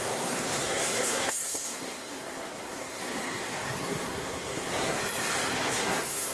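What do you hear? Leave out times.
BNSF double-stack intermodal train rolling past close by: a steady rumble and rattle of wheels on rail, with thin high-pitched wheel squeal coming and going.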